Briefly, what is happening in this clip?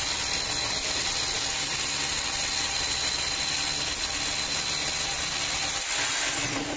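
Electric hammer drill with a long bit boring into a brick wall.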